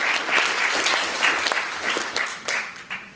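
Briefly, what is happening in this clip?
Audience applauding.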